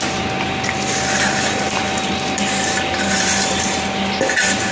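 Chopped onions and green chillies being scraped by hand off a steel plate into a bowl of flour: soft rubbing and rustling, with two sharp taps about four and a half seconds in.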